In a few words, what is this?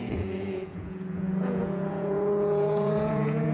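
race car engine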